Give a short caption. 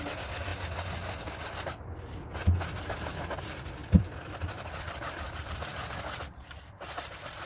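Bristles of a large wax brush scrubbing wax over a chalk-painted chair back, a steady rubbing hiss.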